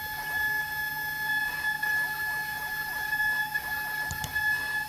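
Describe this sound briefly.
CNC 3018 Pro desktop router engraving plywood: its small spindle motor gives a steady high whine, with the faint patter of the bit cutting as the gantry moves.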